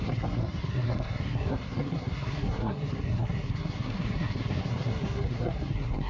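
Motorbike engine running steadily as it rides along the road, a low even rumble with wind noise on the microphone.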